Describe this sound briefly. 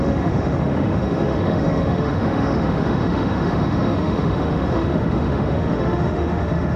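Helicopter cabin noise in flight: a loud, steady drone of engine and rotor, with a few thin high whines running through it.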